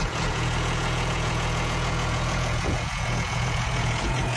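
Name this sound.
tractor engine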